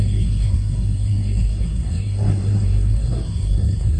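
Insects chirping in a short, repeating pattern over a steady low hum, with a couple of faint soft taps.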